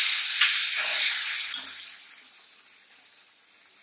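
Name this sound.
sizzling milk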